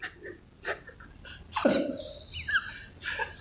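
Soft breathing and faint small clicks, with a short vocal sound about one and a half seconds in that falls in pitch.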